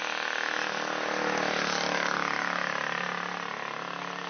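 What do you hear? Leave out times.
A motor vehicle's engine passing by.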